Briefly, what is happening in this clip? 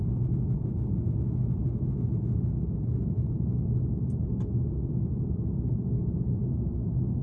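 Steady low rumble of an Airbus A330's jet engines and the airflow, heard inside the passenger cabin during the climb after takeoff.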